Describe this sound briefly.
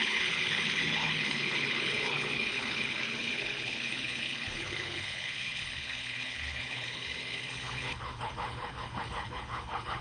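HO scale model train running on the layout.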